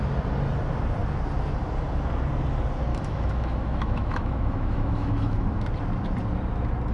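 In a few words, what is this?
traffic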